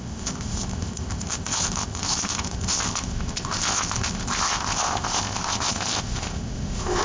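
Clear plastic shrink-wrap crinkling and tearing as it is peeled off a CD jewel case, in a dense run of crisp crackles. A softer rustle follows near the end.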